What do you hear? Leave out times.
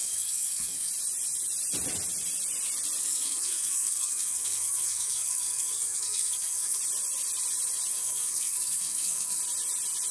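Automatic kettle-bottom sanding machine's abrasive belt grinding the bottom of a spinning metal kettle.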